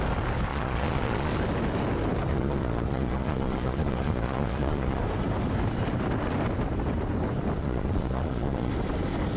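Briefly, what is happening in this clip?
Motorcycle riding through city traffic: steady engine, road and wind noise.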